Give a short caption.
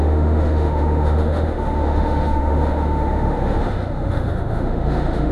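Motorcycle engine running while riding a trail.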